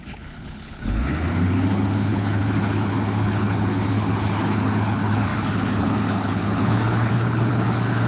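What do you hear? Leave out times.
Tipper truck's diesel engine idling.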